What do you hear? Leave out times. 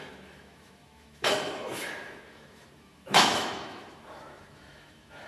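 Loaded 80 kg Olympic barbell with rubber bumper plates set down hard on a plywood deadlift platform between fast reps.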